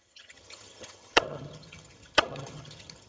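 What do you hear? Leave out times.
A large wooden mallet striking a hardwood key into a slot joint in a timber beam.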